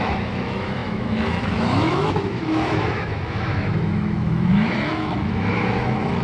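Drift cars' engines revving hard, the pitch rising and falling several times as the cars slide through the turn, over a continuous screech of tires sliding on the track.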